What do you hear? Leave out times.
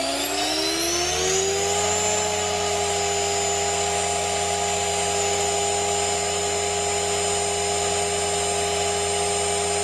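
Electric 500-size RC helicopter with a Castle 1800 kV brushless motor spooling up.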